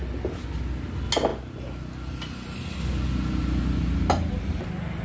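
Sharp metallic clicks and clinks, three of them, the second ringing briefly, as a long breaker bar is worked on the bolts of a stripped-down Tata Ace Mega diesel engine resting on a steel plate. A steady low hum runs underneath.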